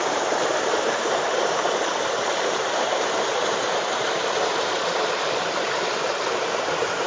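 Small stream flowing: a steady, even rush of water.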